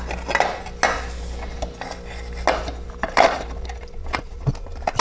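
Polished aluminium magneto cowl being handled and fitted against a motorcycle engine's timing-side casing: irregular metal clicks and light knocks.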